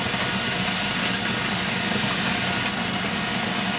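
Food processor motor running steadily, grinding lemon sandwich cookies into fine crumbs.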